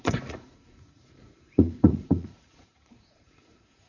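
Knocking on a motel unit door: three quick raps about two seconds in, after a sharp click near the start.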